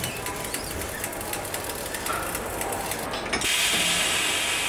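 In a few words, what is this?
compressed air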